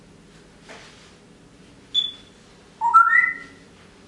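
African grey parrot whistling: a short high whistle about two seconds in, then a louder whistle that climbs upward in pitch in steps over less than a second.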